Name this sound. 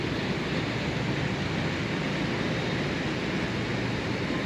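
car, wind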